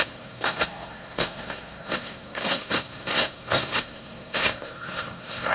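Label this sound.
machete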